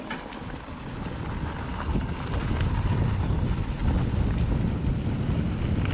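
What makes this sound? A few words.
wind noise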